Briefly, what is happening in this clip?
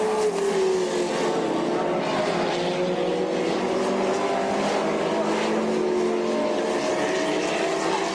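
A pack of Pro Stock race cars running laps on a dirt oval, several engines at once, their notes rising along the straights and falling as the drivers lift for the turns, over and over.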